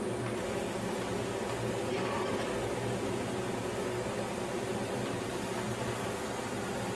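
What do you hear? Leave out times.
Steady machine hum with fan-like noise from a Haas Mini Mill CNC milling machine standing powered up.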